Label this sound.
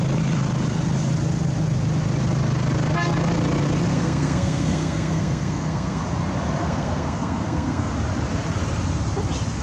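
traffic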